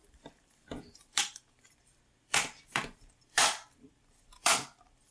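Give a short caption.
Bottom cover of a Dell Inspiron 13 5000 2-in-1 laptop being pushed back on, its retaining clips snapping into place.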